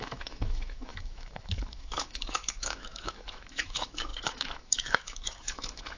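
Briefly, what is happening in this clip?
Close-miked chewing and biting of braised chicken feet, with wet mouth sounds and frequent crunching.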